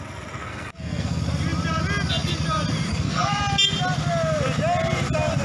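Several motorcycles running together in a slow rally, with people's voices calling out over the engines. The sound jumps louder about half a second in.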